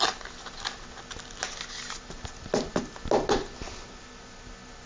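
A series of light plastic clicks and taps with a little rustling as a trading card is handled and slipped into a clear hard plastic card holder. The loudest clicks come about three seconds in.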